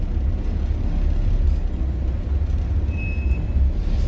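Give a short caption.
Volvo B7TL double-decker bus's straight-six diesel engine running with a deep, steady rumble, heard from inside the lower deck.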